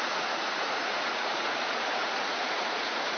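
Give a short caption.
Swollen brook in flood, bursting its banks: a steady rush of fast, churning floodwater.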